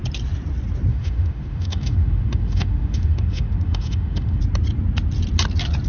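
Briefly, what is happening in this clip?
Buck 110 folding knife shaving a wooden stick: a series of short, irregular scraping cuts as the blade takes off curls. A steady low wind rumble on the microphone runs underneath.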